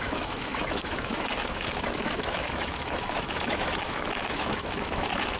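Electric trike riding along a paved road: steady tyre and drivetrain noise with rapid, irregular rattling clicks and a faint, steady high whine.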